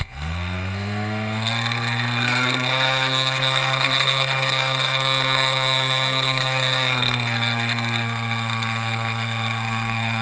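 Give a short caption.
Air rushing past the camera on a Multiplex Xeno RC flying wing as it glides.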